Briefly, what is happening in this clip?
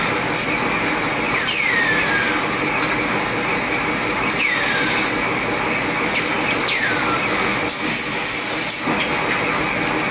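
High-speed paper napkin folding machine with its inline packaging machine running.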